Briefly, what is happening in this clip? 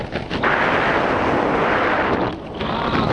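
Wind rushing over the camera microphone under an open tandem parachute canopy, a rough noise that surges and dips several times.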